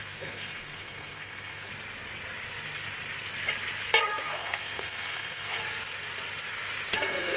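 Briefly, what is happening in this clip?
Chicken pieces sizzling in oil and onions in an aluminium pot while a metal ladle stirs them.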